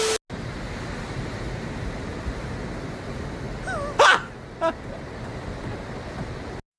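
A static-hiss transition effect with a steady beep tone lasts about a second. Then comes a steady rush of wind and surf noise on a phone microphone, broken about four seconds in by a brief gliding squeal and a sharp knock. The static-and-beep effect returns at the very end.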